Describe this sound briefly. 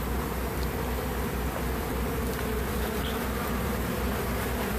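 Steady buzzing of a honeybee colony in an open aquarium observation hive, many bees flying around the hive.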